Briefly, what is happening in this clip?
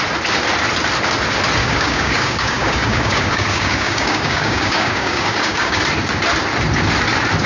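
Hailstorm with heavy rain: a steady, dense hiss of falling rain, thick with sharp taps of hailstones and drops striking.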